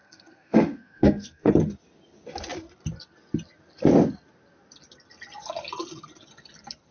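Several short, loud knocks and clunks on the table, then water poured from a jug into a drinking glass for about two seconds, starting about four and a half seconds in.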